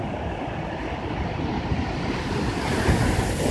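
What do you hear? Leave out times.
Heavy ocean surf breaking and crashing against shoreline rocks, a dense, loud rushing rumble with wind buffeting the microphone.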